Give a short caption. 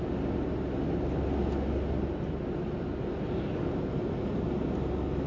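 A car driving at speed on an asphalt road, heard from inside the cabin: a steady drone of road and engine noise, with a deep low rumble that swells a few times.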